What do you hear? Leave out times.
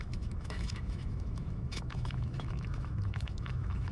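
Cats eating cat food close to the microphone.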